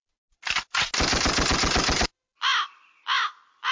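A man laughing loudly and close to a microphone: first a fast rattling burst of laughter, then two short high whooping calls that fall in pitch.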